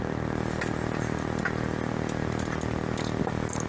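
Scattered light clicks and taps of small metal parts being handled as a stepper motor is fitted to a rotary axis, over a low steady background hum.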